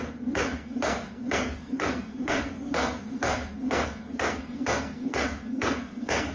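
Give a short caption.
Skipping with a jump rope: the rope and the landing feet slap the exercise mat in a steady, even rhythm of sharp hits.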